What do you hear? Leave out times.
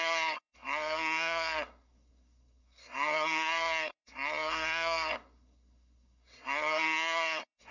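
A cow mooing over and over.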